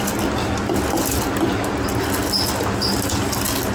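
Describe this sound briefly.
Handfuls of soaked rice dropped into a pot of hot water.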